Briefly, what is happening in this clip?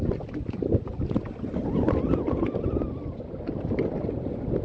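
Wind buffeting the microphone over the rush of water around a small fishing boat under way.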